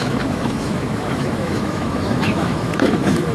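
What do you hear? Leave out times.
A drill commander's shouted word of command.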